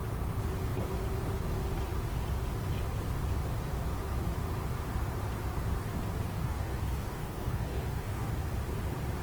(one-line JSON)
{"title": "wermelskirchen, berliner straße: terrasse - the city, the country & me: flagstaffs in the wind", "date": "2011-06-18 01:00:00", "description": "wind-whipped ropes of flagstaffs, night traffic\nthe city, the country & me: june 18, 2011", "latitude": "51.14", "longitude": "7.23", "altitude": "312", "timezone": "Europe/Berlin"}